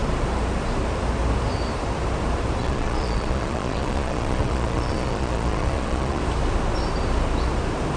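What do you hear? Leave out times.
Outdoor ambience: a steady low rumble of background noise.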